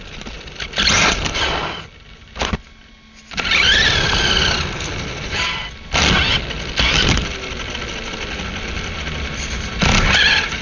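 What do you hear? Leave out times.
A radio-controlled truck's motor and drivetrain, heard from a camera on the truck's front: several runs of driving with a whine that rises and falls in pitch as it speeds up and slows down, mixed with tyre noise on pavement. Sharp knocks come now and then between the runs.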